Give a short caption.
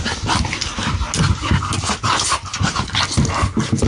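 A puppy and a larger adult dog play-fighting at close range, the puppy mouthing the older dog's face: panting and short grunts with many scattered clicks and knocks.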